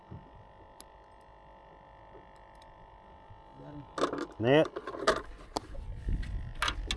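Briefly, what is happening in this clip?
Knocks and clatter of fishing gear being handled on a bass boat's deck.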